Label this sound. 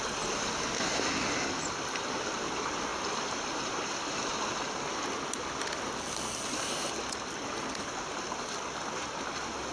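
water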